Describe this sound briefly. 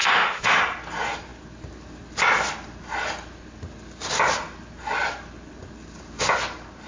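Chef's knife cutting a raw apple on a wooden cutting board: each cut gives a crisp crunch through the apple and a tap of the blade on the board.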